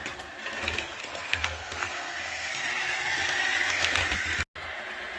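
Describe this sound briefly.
Hornby OO gauge Class 153 model railcar running on the track.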